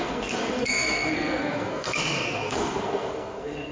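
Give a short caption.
Badminton play in an echoing sports hall: repeated sharp racket strikes on the shuttlecock and footfalls, with brief high squeaks of court shoes on the floor.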